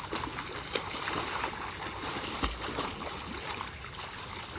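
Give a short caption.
Water splashing and sloshing from a swimmer's front-crawl arm strokes and kicks, a steady churn broken by many short splashes.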